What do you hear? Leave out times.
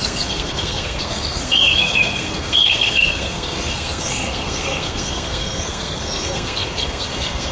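Wild birds chirping and calling over a faint steady hiss, with short, quick notes that fall in pitch.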